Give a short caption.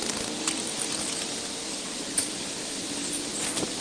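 Outdoor ambience: a steady hiss with scattered clicks and faint sounds that rise and fall in pitch.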